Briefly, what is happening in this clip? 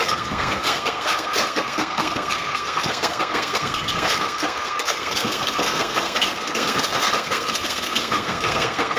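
Sheet-metal workshop din from gas stove manufacture: a steady high-pitched machine whine under frequent irregular metallic clanks and clicks of machinery and stainless steel stove parts.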